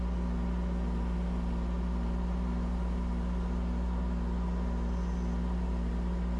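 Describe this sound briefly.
Diesel engine of a piece of construction plant (excavator or telehandler) running at a steady speed: a loud, constant low drone that does not change.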